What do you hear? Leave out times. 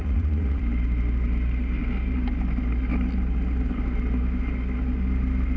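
Polaris ATV engine running steadily under way, heard close from its front rack, with a heavy low rumble.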